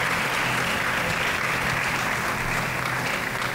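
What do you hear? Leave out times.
Audience applauding.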